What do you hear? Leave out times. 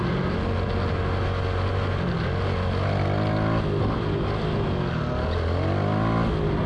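Small dirt bike engine, heard close up, revving up and dropping back again and again as it is ridden.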